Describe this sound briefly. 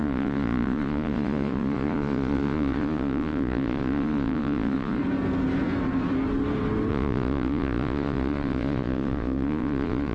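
Lynx Rave snowmobile engine running under way, its pitch rising and falling with the throttle.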